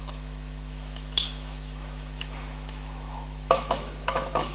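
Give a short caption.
Vertically detachable tow bar for a VW Touareg.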